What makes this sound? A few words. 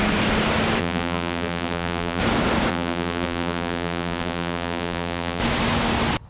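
model airplane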